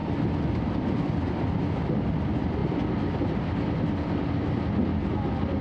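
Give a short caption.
Steady running noise inside a 12-series passenger coach moving at speed: wheels rumbling on the rails, with the steady hum of the coach's diesel generator engine underneath.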